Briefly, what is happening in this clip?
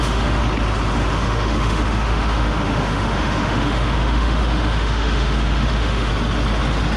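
Hoa Mai log truck's engine running steadily, the truck carrying on with its rear differential smashed.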